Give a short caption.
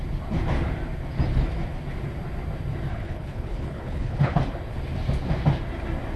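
Inside the carriage of a Class 317 electric multiple unit in motion.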